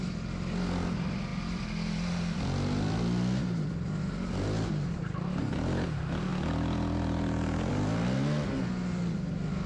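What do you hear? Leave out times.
Racing kart's engine heard from on board, revving up and dropping back over and over as the driver accelerates and lifts through a cone slalom.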